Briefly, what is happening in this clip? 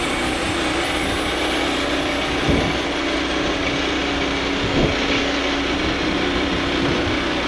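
Woodland Mills HM122 portable bandsaw mill sawing a jack pine log: its small gas engine running under load while the band blade cuts steadily.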